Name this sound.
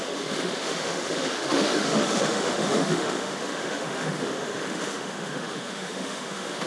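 waves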